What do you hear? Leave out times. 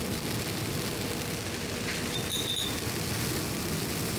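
Spiced sauce simmering and sizzling in an aluminium wok on a gas burner, a steady bubbling hiss.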